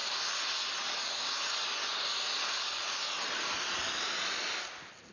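Rosebud heating torch flame hissing steadily as it heats a large hub nut to break it loose, then dying away about four and a half seconds in.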